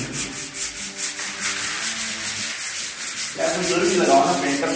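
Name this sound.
sandpaper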